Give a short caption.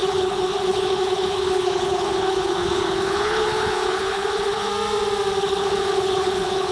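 ZMR250 racing quadcopter's brushless motors and propellers whining, heard from the onboard camera.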